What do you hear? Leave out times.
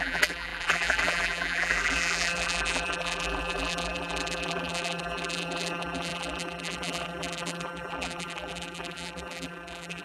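Battery-powered TrackMaster toy train running along plastic track.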